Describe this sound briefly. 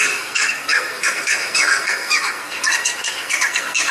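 Western jackdaws calling.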